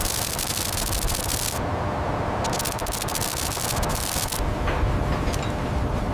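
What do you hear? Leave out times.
Dense crackling static of an old-film crackle effect, in three stretches broken by two short gaps, over a steady low rumble.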